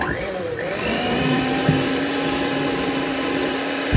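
Electric hand mixer switched on: its motor whine rises over about a second as it comes up to speed, then runs steadily with the beaters working egg yolks into a thick sugar mixture. It is switched off suddenly near the end.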